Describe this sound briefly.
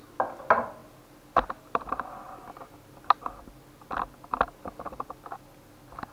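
Hand gathering diced raw calf heart on a wooden cutting board: scattered soft taps, clicks and short scrapes of meat pieces and fingers against the board.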